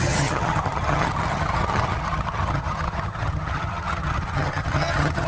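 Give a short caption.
Two V8 muscle cars, a Dodge Charger with a 392/426 stroker Hemi and a Camaro ZL1, accelerating at full throttle in a roll race, heard from inside a moving car with road and wind noise.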